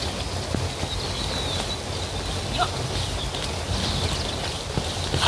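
A horse snorting once, a short, loud blow through the nostrils lasting under a second, near the end; before it only faint background.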